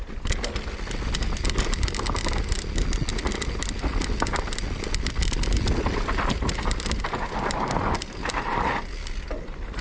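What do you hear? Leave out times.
Mountain bike being ridden over a rough, loose dirt trail: tyres grinding over dirt and gravel and the bike clattering and rattling, with a heavy rumble of wind on the microphone.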